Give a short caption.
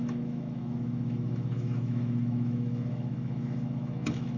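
Metal pipe clamp being cranked tight on a timber purlin, with a few sharp clicks and knocks of the clamp and wood.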